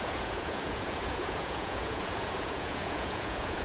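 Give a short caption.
Creek water running steadily over a rocky bed, an even rushing that holds through the whole stretch.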